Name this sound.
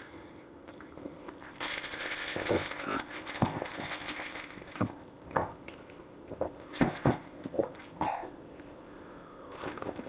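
drinking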